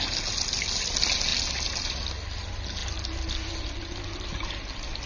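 Steady trickle of running water, with a low hum underneath.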